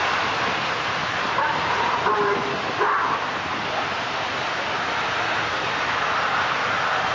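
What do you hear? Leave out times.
Jet engines of several BAE Hawk trainers running on the runway ahead of takeoff, a steady even rush of noise. Faint public-address commentary comes in now and then.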